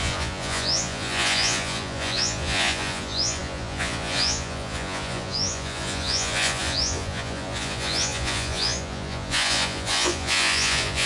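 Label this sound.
bird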